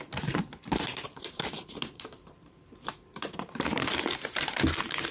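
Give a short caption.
Colored origami paper being folded and creased by hand.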